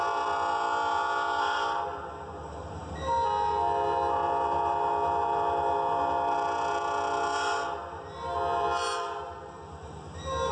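Diesel locomotive's multi-chime air horn sounding the grade-crossing signal as the train approaches: a long blast ending about one and a half seconds in, another long blast, a short one, then a final long blast beginning near the end.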